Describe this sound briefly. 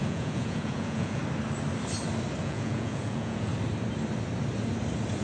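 Freight train of double-stack container cars rolling past. The wheels give a steady rumble on the rails.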